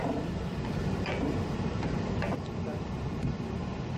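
Etching press being cranked by its large handwheel, the plate and blankets passing under the roller, with faint clicks about once a second from the press mechanism.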